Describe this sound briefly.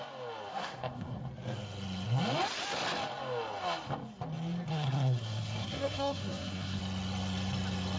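Lamborghini Aventador SVJ's V12 idling steadily, revved repeatedly in quick throttle blips.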